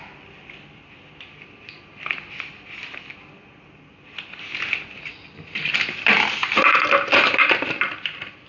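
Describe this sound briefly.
A dog chewing and crushing a plastic bottle among torn newspaper: crinkling, crackling plastic and paper in short bursts.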